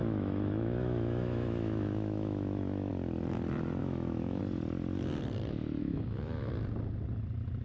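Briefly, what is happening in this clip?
MRF 140 RC Big pit bike's 140 cc single-cylinder four-stroke engine running under way, its pitch rising and falling as the throttle is opened and closed over rough ground.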